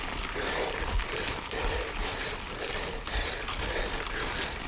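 Mountain bike rolling along a loose dirt and gravel trail: steady tyre noise with scattered small ticks and rattles, and a low rumble on the camera microphone.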